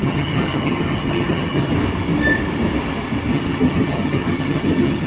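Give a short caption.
Running noise of a moving TLK passenger train heard from inside the carriage: a steady low rumble of wheels on the rails.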